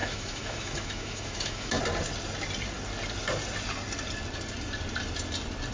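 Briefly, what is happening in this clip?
Potato wedges par-frying in a saucepan of hot oil with a steady faint sizzle, and sharp clinks now and then as metal tongs and a spoon knock against the stainless steel pan while the wedges are lifted out.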